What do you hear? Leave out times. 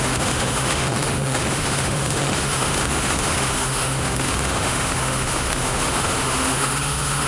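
Multirotor camera drone's motors and propellers running steadily: a loud, unbroken hum with a low steady tone.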